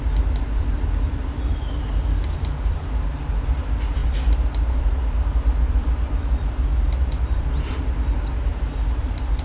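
Computer mouse clicking, a quick double click about every two seconds, five times, over a low steady room hum.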